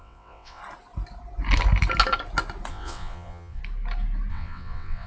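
Printed circuit board being handled and repositioned in a bench clamp: a flurry of small clicks, taps and rattles about a second in, then a low handling rumble.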